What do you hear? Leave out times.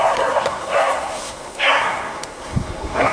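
A pack of rabbit beagles baying in the woods, several voices overlapping in repeated bursts: the sound of hounds running a rabbit's trail.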